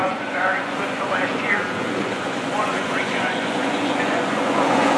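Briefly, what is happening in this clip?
Vehicle engines running steadily, mixed with indistinct voices of people close by.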